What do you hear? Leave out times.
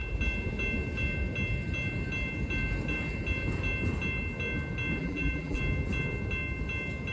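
Autorack cars of a long freight train rolling past.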